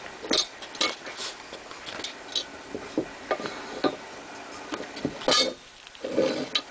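Small metallic clicks and taps of a brass .30-30 case being seated in the Lyman Universal Case Trimmer's shell holder and the clamp being tightened down, with one louder sharp clack about five and a half seconds in.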